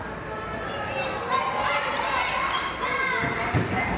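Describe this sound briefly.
Basketball bouncing on a hardwood gym floor amid indistinct voices of players and spectators in a large reverberant gym.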